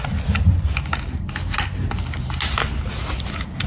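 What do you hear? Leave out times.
Scattered light clicks and knocks close by, irregular and short.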